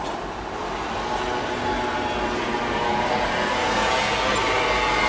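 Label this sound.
traffic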